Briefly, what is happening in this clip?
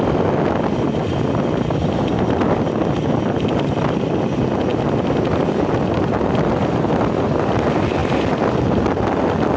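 Motorcycle riding along at steady speed: wind rushing over the microphone blends with the running engine and tyre noise, steady throughout.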